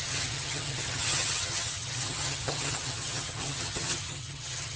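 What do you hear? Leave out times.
Thin clear plastic bag crinkling and rustling continuously as a compressed plush teddy bear is worked out of it by hand.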